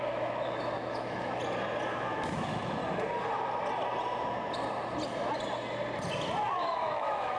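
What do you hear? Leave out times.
Indoor volleyball rally: the ball is struck with several sharp smacks, and sneakers squeak on the hardwood court under steady crowd chatter.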